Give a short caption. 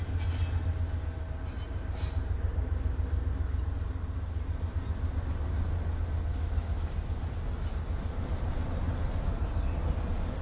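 Diesel locomotives of a freight train passing with a steady, deep engine rumble.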